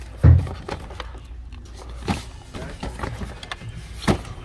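Boxed action figures being handled and shuffled on a store pegboard display: cardboard-and-plastic packaging knocking and rustling, with a heavy thump about half a second in and two sharper knocks later.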